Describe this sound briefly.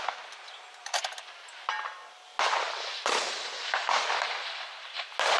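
A 6.5 Creedmoor precision rifle fires.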